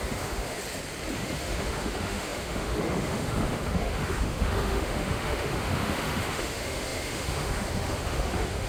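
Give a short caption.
Wind buffeting the microphone in gusts, over the rush and splash of choppy water around a sailboat under way.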